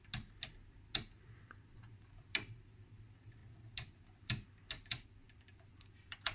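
Detent clicks of the Trio CS-1352 oscilloscope's front-panel rotary VOLTS/DIV switches being turned by hand: about a dozen sharp clicks, some in quick runs and others spaced out, the loudest near the end.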